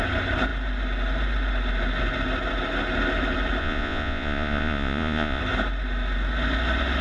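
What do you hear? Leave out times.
Engine of a short-track Pro Truck race truck heard from inside the cab while driving a lap.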